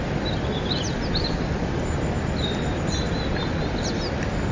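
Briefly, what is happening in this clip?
A river flowing, a steady rush of water, with small birds giving a few short, faint chirps over it.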